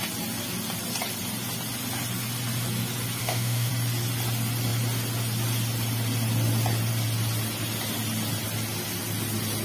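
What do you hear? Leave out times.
Chicken pieces sizzling steadily in hot oil in a frying pan, with a few light clicks of the spoon and spatula as the pieces are turned over. A low steady hum runs underneath.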